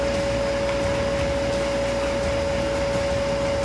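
A steady machine hum with one constant high-pitched tone running through it, unchanging throughout.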